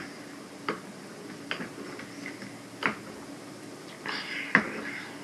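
Hands working wet slime in bowls of borax water, with five sharp, faint wet clicks spread out over a few seconds and a short rustle near the end.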